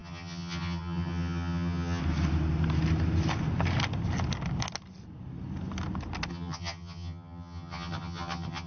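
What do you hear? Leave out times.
Handling noise: irregular clicks and crackles.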